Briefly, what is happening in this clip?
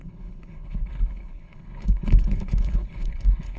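Downhill mountain bike riding fast down a dirt forest trail, heard through a bike-mounted GoPro: a continuous low rumble that rises and falls with the terrain.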